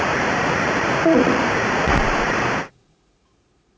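Steady hiss of a remote guest's call line, with a short scrap of voice and a click about two seconds in, then the line cuts off suddenly to dead silence just before the three-second mark: the call dropping.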